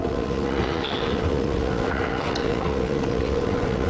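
Steady background room noise with a constant hum and a few faint ticks.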